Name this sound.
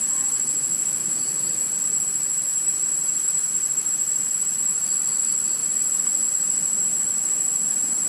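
insects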